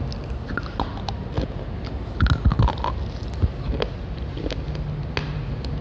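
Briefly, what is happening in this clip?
A slate pencil being bitten and chewed.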